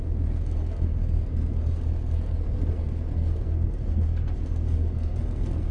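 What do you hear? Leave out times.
Inside the carriage of a Class 168 Clubman diesel multiple unit on the move: a steady low drone from the underfloor diesel engine and running gear, with an even rumble over it.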